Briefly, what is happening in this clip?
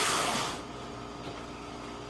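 A cardboard box is set down on a table with a knock and slid across the top, making a brief scraping hiss. A few light clicks follow.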